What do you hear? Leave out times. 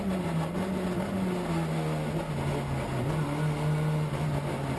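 Ford Escort RS race car's 2.5-litre Millington Diamond Series four-cylinder engine, heard from inside the cabin, revving up and down through the low gears.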